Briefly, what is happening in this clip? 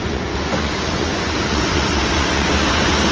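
A train passing.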